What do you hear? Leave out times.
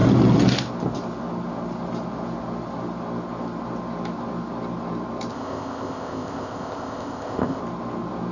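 Scattered small clicks and knocks of hand work on a wooden radio cabinet, with the lid set down and small screws driven with a hand screwdriver, over a steady background hum.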